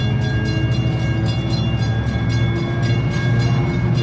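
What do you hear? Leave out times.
Metra bilevel commuter cars rolling past at speed, a steady rumble of wheels on rail.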